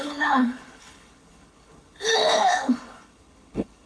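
Two short wordless vocal sounds from a person, about two seconds apart, the second louder.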